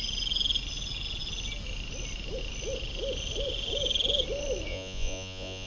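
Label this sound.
insects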